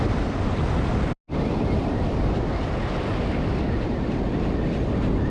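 Ocean surf washing and breaking around the shallows, with wind rumbling on the microphone, a loud steady roar. The sound drops out completely for a split second about one and a half seconds in.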